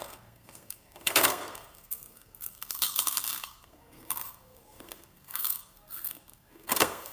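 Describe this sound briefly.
Crackling of a clear plastic clamshell box and loud crunching bites and chewing of fried pork chicharon (pork rinds), a run of sharp crunches with short pauses between.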